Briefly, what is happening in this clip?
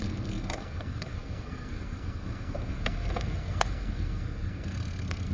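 Steady wind rush and road noise from riding a road bike, picked up by a handlebar-mounted camera's microphone, with a few sharp clicks along the way.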